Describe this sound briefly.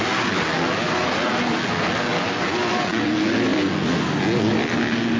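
A pack of 250cc four-stroke supercross bikes racing together, many engines revving up and down at once in overlapping, shifting pitches over a continuous din.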